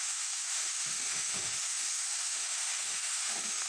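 Chopped fresh fenugreek (methi) leaves sizzling steadily in hot oil in a steel kadhai while they are stirred with a spoon. A few soft knocks and scrapes of the spoon come about a second in and again near the end.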